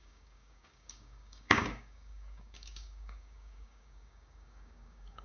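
Small parts of a flashlight tail cap and its wire being handled: one sharp click about one and a half seconds in, then a few fainter clicks, over a low steady hum.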